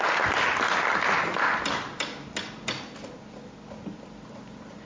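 Audience applause dying away: dense clapping thins out over about two seconds to a few last scattered claps, then the hall goes quiet.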